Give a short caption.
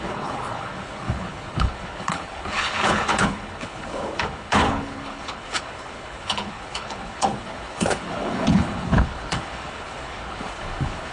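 Scattered clicks and knocks.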